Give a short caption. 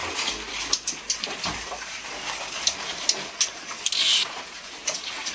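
Hands rustling and knocking against cardboard bird shipping boxes while small birds are taken out.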